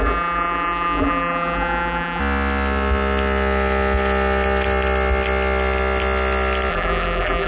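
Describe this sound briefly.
The small electric air pump of an automatic blood pressure monitor inflating the arm cuff.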